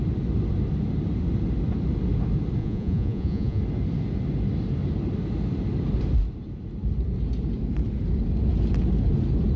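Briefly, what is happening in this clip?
Cabin noise of a Boeing 737 airliner on final approach, a steady low rumble of engines and airflow.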